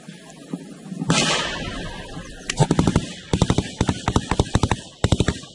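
A single loud bang with a long fading tail, then a belt-fed machine gun firing in repeated short bursts of several rapid shots each, with brief pauses between bursts.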